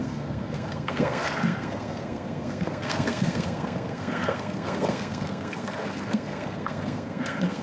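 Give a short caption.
A child swimming in a pool, her strokes splashing and sloshing the water in irregular bursts.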